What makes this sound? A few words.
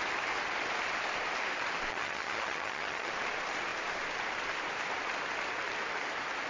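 crowd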